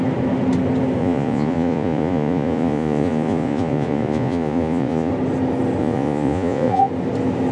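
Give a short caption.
John Deere S790 combine running steadily while harvesting, heard from inside the cab: an even machine drone with a constant low hum.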